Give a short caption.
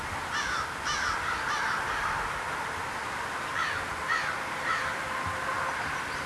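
Birds calling over and over in short, harsh, falling notes, crow-like caws, over a low rumble.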